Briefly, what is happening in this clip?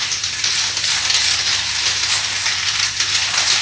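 Close-miked chewing of pizza and hamburger: a continuous stream of fine, crackly wet mouth clicks.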